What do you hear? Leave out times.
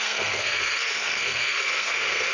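Electric hand blender running steadily, whisking a thick mixture of eggs, sugar, butter and honey in a stainless steel saucepan. Its motor whines.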